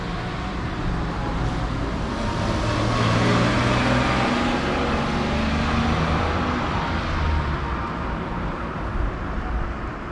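A motor vehicle passing by on the street, its engine and tyre noise growing to a peak around the middle and then fading away.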